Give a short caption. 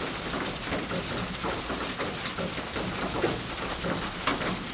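Steady rain falling, an even hiss with scattered drop ticks.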